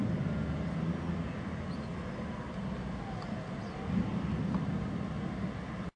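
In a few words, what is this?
thunder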